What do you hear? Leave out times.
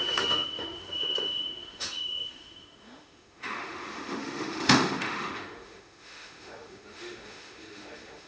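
Voices on a metro platform with closed-off platform doors.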